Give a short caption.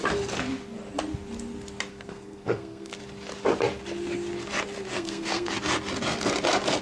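Toasted bread and a knife handled on a plastic tray.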